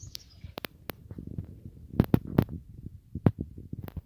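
Fighting bulls eating at a trough: irregular sharp clicks and knocks of feeding over a low rumble, louder about halfway through.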